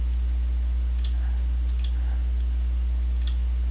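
Computer mouse clicking four times, a second or so apart, over a steady low electrical hum.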